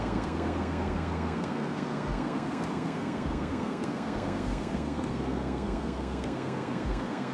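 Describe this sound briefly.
Steady outdoor wind noise on the microphone: an even rushing hiss with irregular low rumbling that comes and goes.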